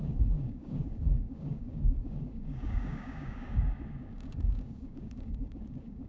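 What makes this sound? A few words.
rumble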